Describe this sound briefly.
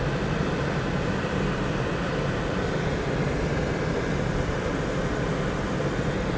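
Steady engine and tyre noise heard from inside the cabin of a car driving along a paved highway.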